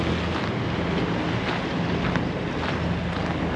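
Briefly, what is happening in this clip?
Steady outdoor noise of wind on the microphone and rushing river water, with a steady low engine hum underneath.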